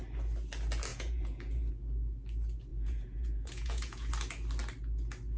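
Plastic packaging crinkling and clicking as small items are handled: clusters of quick, sharp crackles, one about half a second in and a longer run in the second half, over a steady low hum.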